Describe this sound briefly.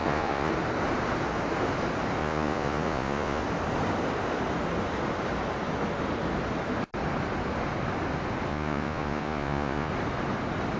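Rushing whitewater of a mountain stream and waterfall cascading over rocks, a loud steady roar.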